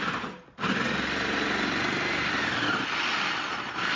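Electric food processor chopping frozen squid bodies pushed down its feed chute: a short run, a brief stop just under a second in, then steady running.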